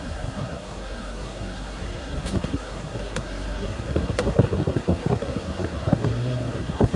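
Steady cabin noise inside a moving Ford Mustang: engine and air-conditioning fan hum as the car drives slowly off. Scattered short clicks and knocks join in during the second half.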